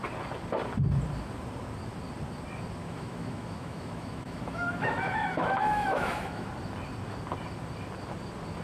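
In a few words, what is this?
nail gun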